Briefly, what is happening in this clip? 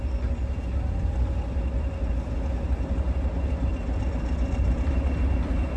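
A Class 58 and a Class 20 diesel-electric locomotive, double-headed, running with a low engine drone that grows steadily louder.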